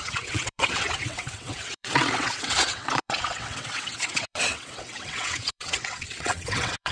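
Shallow muddy water splashing and trickling, stirred by bare feet and hands wading and grabbing. The sound is broken by brief silent gaps about every second and a quarter.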